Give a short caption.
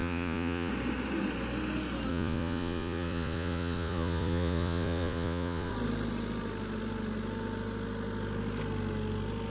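Terex wheel loader's diesel engine running continuously as it works a silage grab bucket, its pitch rising and falling again and again as it revs up and down.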